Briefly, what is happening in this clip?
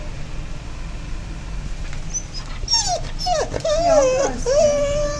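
A husky-type dog whining.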